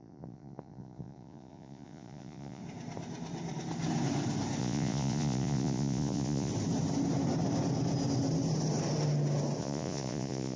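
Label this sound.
train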